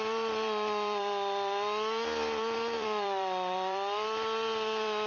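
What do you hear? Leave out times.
A low, steady engine hum.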